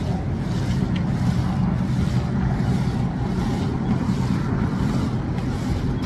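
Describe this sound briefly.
Wind buffeting the microphone: a steady low rumble with no other distinct sound.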